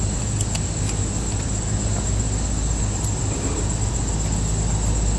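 A steady high-pitched whine over a low hum, with a couple of faint light ticks about half a second in.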